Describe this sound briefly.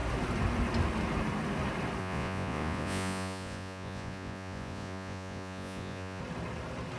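Isuzu Cubic city bus (KC-LV380N) V8 engine running under way, heard from inside the cabin.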